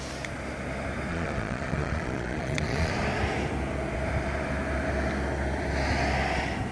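Outdoor background rumble and hiss, swelling through the middle and easing off near the end, with one sharp click about two and a half seconds in.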